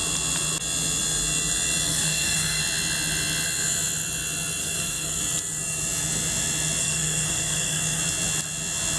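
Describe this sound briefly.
Small ultrasonic cleaner running with a small liquid-circulation pump: a steady whine and hiss over a low hum, unchanging throughout.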